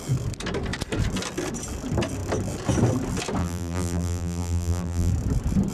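Fishing reel clicking and ratcheting in irregular runs as a hooked fish pulls line from it, over a steady rushing noise.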